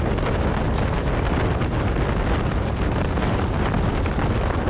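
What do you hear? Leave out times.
Loud, steady wind buffeting on the microphone from the propeller blast of a light taildragger on a grass strip, its engine running at low power.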